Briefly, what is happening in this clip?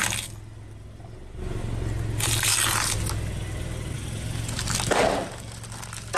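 A car tyre crushing a series of brittle objects: stretches of crunching and crackling.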